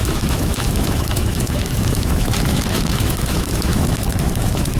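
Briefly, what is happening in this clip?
Wood fire crackling, with frequent sharp irregular pops over a steady low rumble.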